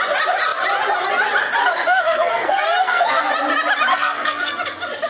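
A group of people laughing together, with several voices overlapping.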